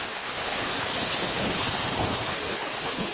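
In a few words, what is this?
rain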